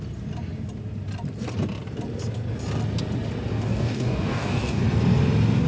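Keys jangling and clicking at a car's ignition, then the car's engine running, getting louder from about three seconds in and rising in pitch as it accelerates.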